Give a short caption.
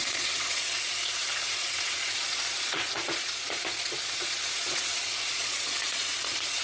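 Ground beef and onion frying in a stainless-steel pot, sizzling steadily, with a wooden spoon scraping and knocking against the pot as it is stirred.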